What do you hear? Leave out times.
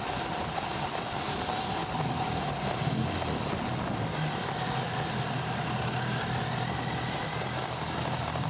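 A radio-controlled car's motor running as the car drives across grass, with a steady whine and a higher tone that rises and falls with its speed.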